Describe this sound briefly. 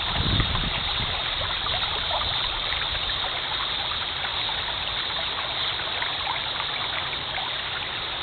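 Gentle river stream running and trickling steadily over rocks, with many small splashes and ticks.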